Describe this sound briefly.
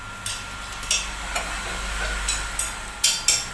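Scattered light metallic clicks and ticks of a steel-tube stool frame and its bolt hardware being handled and fitted together by hand.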